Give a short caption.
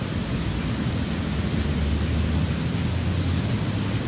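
Steady outdoor noise: a low rumble under a high hiss.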